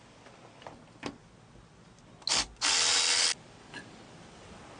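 A cordless power drill-driver gives a short blip, then runs steadily for about two-thirds of a second, backing out a bolt on the bracket that blocks the distributor on a Mercruiser 5.0 engine.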